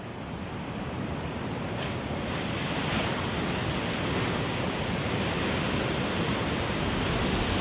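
Sea ambience of waves washing under wind, a steady rushing noise that swells gradually over the first few seconds and then holds.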